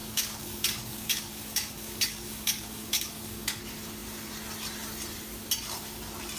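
Long metal spoon knocking and scraping against a black wok while stirring chana dal gravy, about two strokes a second, pausing about three and a half seconds in, then a couple more strokes near the end. A steady low hum runs underneath.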